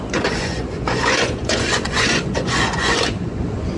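Irregular clicks, scrapes and rustles of small objects being handled, about a dozen short sounds over roughly three seconds.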